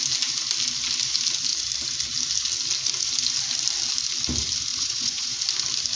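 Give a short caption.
Boiled potato pieces frying in melted butter in a non-stick pan, a steady sizzle.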